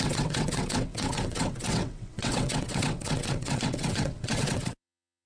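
Typewriter typing: a rapid run of sharp key strikes, a brief pause a little before halfway, then more typing that stops suddenly about four and a half seconds in.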